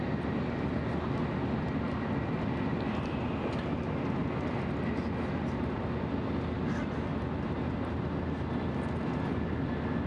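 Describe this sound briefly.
Steady running noise inside an N700 series Shinkansen car at speed, with a faint high whine.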